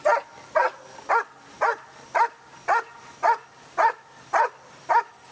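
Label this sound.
dog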